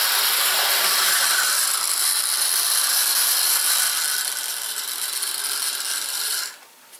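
00 gauge model locomotive running on the track with a rake of coaches: its geared motor and wheels make a steady mechanical whir that cuts off suddenly about six and a half seconds in, as the train stops.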